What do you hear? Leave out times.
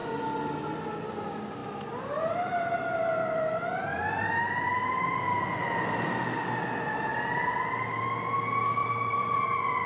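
2003 Seagrave Marauder fire engine's siren wailing on an emergency response. It rises and falls in long, uneven sweeps.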